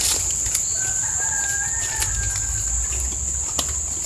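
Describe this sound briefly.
Coconut palm fronds rustling and crackling in short sharp clicks as they are threaded by hand through a woven palm basket, over a steady high-pitched whine.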